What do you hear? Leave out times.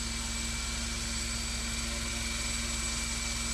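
Medical helicopter running on the ground at idle, its turbine whine and turning rotor making a steady, unchanging drone.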